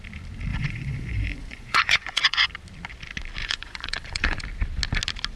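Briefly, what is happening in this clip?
Underwater sound picked up by a GoPro in its dive housing as it is lowered on a weighted line.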